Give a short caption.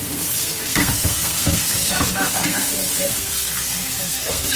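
Kitchen tap running full into a sink.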